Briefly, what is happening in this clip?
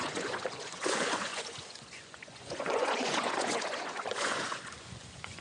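Water being bailed out of a leaking inflatable boat with a plastic jug.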